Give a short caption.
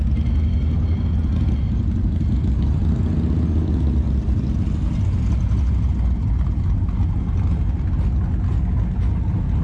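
Hot rod and rat rod engines running at low speed as cars roll in, a loud, steady, deep exhaust note.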